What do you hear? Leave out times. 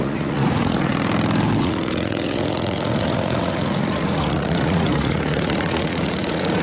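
A steady stream of cruiser motorcycles riding past one after another. Their engine notes overlap and rise and fall in pitch as each bike goes by.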